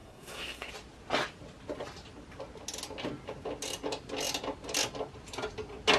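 Hand ratchet with a 10 mm socket undoing bolts, its pawl clicking in short, irregular runs with a few louder knocks of the tool.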